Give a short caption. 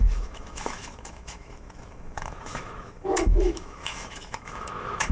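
Paper raffle tickets being creased and torn off a strip by hand.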